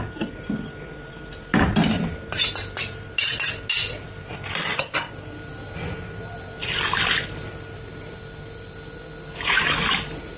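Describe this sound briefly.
A metal slotted spoon clinking, knocking and scraping against the sides of a pressure cooker pot as radish and greens are stirred, in irregular bursts with short pauses between.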